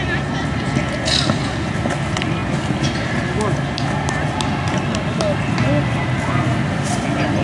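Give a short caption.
Indistinct voices of players and onlookers across an open cricket field, none clear enough to make out. A steady low rumble runs underneath.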